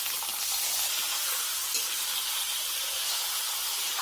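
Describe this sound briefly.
Chunks of buffalo meat sizzling in a hot metal wok while a metal ladle stirs them, with a steady frying hiss and about six sharp knocks of the ladle against the pan.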